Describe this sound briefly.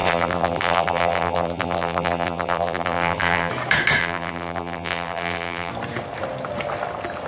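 A pot of chicken adobo simmering and bubbling while a plastic ladle stirs through it. The ladle gives a few short scrapes and knocks against the pot.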